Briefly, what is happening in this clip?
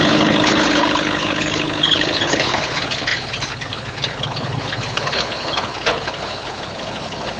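A motor vehicle engine running steadily.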